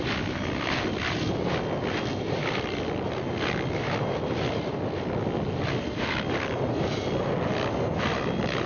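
Radio-controlled model helicopter flying aerobatics, its rotor noise coming in repeated whooshes about once or twice a second, over wind noise on the microphone.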